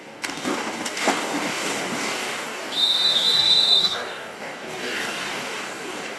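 Water splashing as swimmers push off a backstroke start, the noise rising suddenly about half a second in. About three seconds in, a steady high whistle blast sounds for about a second.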